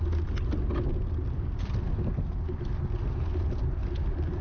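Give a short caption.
Steady wind rushing over the microphone of a camera carried on a moving bicycle, with frequent short clicks and rattles as the bike rides over rough ground.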